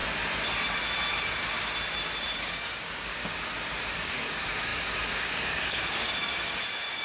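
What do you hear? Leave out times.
Sawmill saw machines running and cutting timber into planks: a loud, steady high-pitched whine with shifting tones over a continuous hiss.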